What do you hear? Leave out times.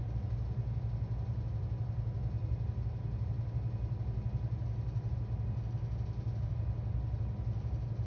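Steady low drone of a Scania K360EB4 / Irizar i6 coach's engine and running gear, heard from inside the passenger cabin, with a faint steady high tone and no rises in revs.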